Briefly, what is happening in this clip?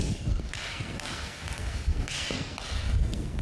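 An eskrima partner drill with wooden training sticks: sharp, irregular clicks and taps as sticks and hands meet, with thudding footfalls on the mat and swishing movement.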